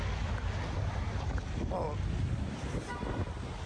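Wind buffeting the phone's microphone over street traffic noise, with a brief voice fragment about two seconds in.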